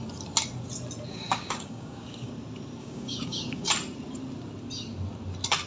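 Small pieces of cut CD clicking and clinking on a tabletop as they are picked up and set down, about five sharp clicks spread out with fainter clinks between.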